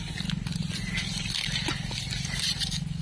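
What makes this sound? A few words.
soil scraping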